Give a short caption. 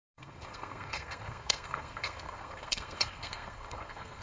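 Coconut milk simmering and bubbling in an aluminium pot over fish and greens, with scattered clinks and clatters of metal utensils and the pot lid against the pot.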